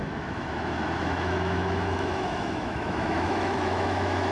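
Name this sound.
truck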